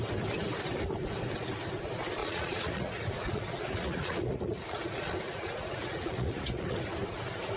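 Wind rushing over the microphone of a camera mounted on a moving bicycle, mixed with the bike's rolling noise on pavement, with louder gusts about two and a half and four and a half seconds in.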